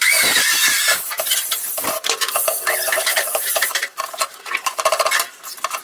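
A thin laminate sheet flexing and rattling as it is handled, then quick repeated rubbing and scraping strokes by hand across a plywood board and the laid laminate, with scattered small clicks.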